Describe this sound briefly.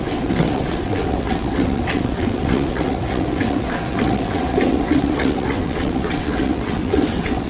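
Cow being milked by hand into a steel bucket: repeated squirts of milk hitting the pail, over a steady hum.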